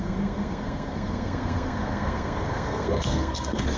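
Gas pump nozzle topping off a fuel tank: a steady faint rush of fuel flowing, then a sharp click and a few lighter clicks from the nozzle a little after three seconds in.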